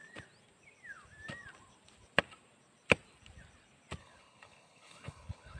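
A bladed hand tool chopping into dry red clay soil in about half a dozen sharp strikes at uneven intervals, the strongest two a little before halfway through: digging a planting hole for a tree seedling.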